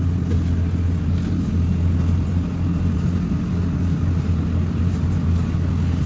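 Rice combine harvester's diesel engine running steadily while reaping, a low even drone.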